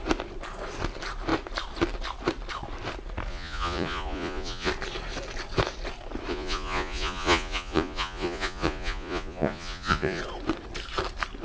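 Shaved ice being chewed, close to the microphone: dense, irregular crunching and crackling, many sharp crunches a second.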